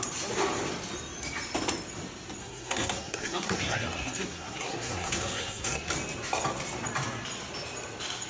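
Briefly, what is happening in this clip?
Busy bowling alley: a steady rumble of balls rolling down the lanes under background chatter, with scattered sharp knocks and clatters of balls and pins.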